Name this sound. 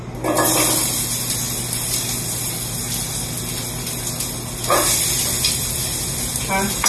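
frying vegetables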